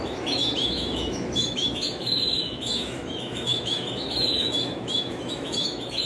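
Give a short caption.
Several domestic canaries chirping and calling in short, repeated notes, with no regular rhythm.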